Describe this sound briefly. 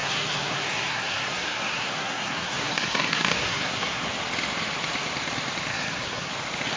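Outdoor background of traffic noise.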